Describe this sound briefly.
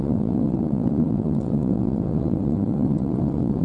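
Steady cabin roar of an Airbus A320-200's jet engines and rushing airflow as the airliner climbs after takeoff, heard from inside the cabin.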